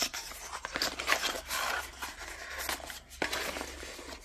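Rustling, crinkling and small plastic clicks as the dash cam's packaged parts and box are handled on a table.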